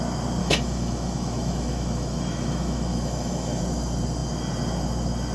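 Heavy truck's diesel engine idling with a steady low drone, a single sharp click or tap about half a second in, and a faint steady chirring of insects over it.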